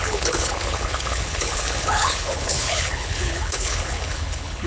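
Fish curry sizzling and bubbling in a large metal pot over a wood fire while a long metal spatula stirs and scrapes through it. Several sharp clinks of the spatula on the pot, the loudest a little before the end.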